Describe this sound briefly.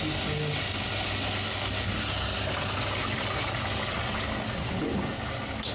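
Bottle-deposit reverse vending machine running with a steady mechanical hum as it takes in a returned bottle.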